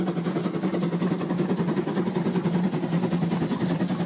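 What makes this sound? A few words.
train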